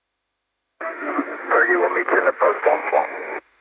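Silence, then about a second and a half in a voice comes over a narrow, tinny radio channel (shuttle air-to-ground voice loop) and cuts off abruptly near the end.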